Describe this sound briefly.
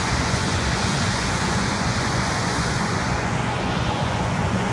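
Steady roadside noise of passing highway traffic mixed with the low, even rumble of a heavy engine running.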